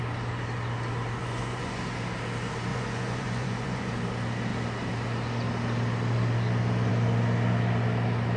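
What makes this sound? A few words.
engine drone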